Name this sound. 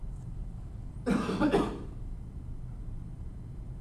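cough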